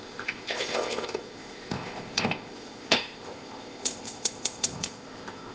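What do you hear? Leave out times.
Cooking at the stove: water poured from a glass pitcher into a pot, among clinks and knocks of pots, lids and utensils.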